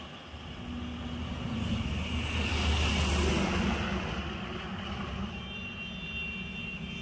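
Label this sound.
truck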